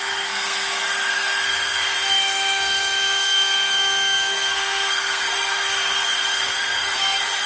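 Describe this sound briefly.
Makita RT0702C 710 W trim router.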